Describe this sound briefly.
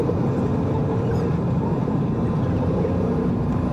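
Airliner cabin noise: the steady rumble and rush of the aircraft's engines and airflow.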